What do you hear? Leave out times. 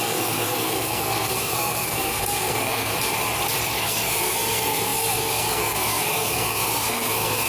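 Water running steadily and splashing as a bather rinses water over his face.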